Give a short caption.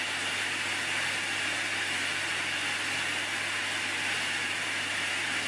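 Numatic Henry canister vacuum cleaner running continuously, its motor giving a steady rushing hiss over a low hum that never changes in pitch or level.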